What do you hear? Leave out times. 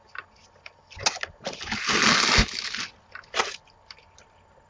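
Tissue paper crinkling and rustling, with small knocks against a cardboard box, as boots are unwrapped by hand. The crackles come in scattered short bursts.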